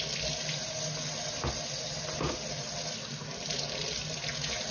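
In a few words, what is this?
water tap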